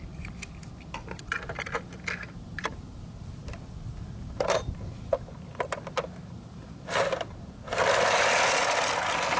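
Small plastic toy cars being handled, with scattered light clicks and knocks, then a loud rapid rattle for about two seconds near the end.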